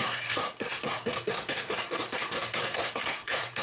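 Wire whisk beating egg, sugar and oil batter in a plastic bowl, the wires clicking and tapping against the bowl in rapid, even strokes, about six a second.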